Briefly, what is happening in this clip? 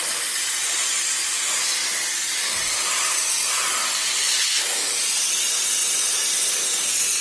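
Harbor Freight air-powered engine cleaning gun spraying degreaser onto a small-block 350 engine block: a loud, steady hiss of compressed air and spray that starts suddenly.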